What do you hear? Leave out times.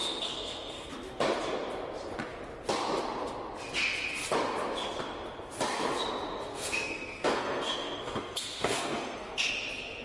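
Tennis rally in an indoor hall.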